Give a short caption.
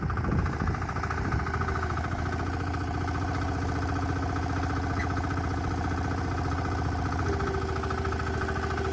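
Engine of a Taurus walk-behind tractor (motocultor) running steadily while it pulls a ridger through tilled soil, its note shifting a few times.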